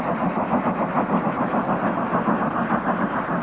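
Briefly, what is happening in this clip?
Steam locomotive hauling a passenger train, its exhaust beating in a fast, even rhythm over a steady rumble.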